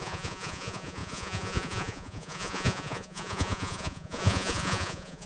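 Broccoli florets poured from a plastic bag into a pan, clattering in in several bursts with some crinkling of the bag.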